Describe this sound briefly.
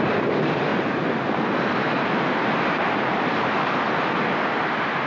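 Distant thunder rolling.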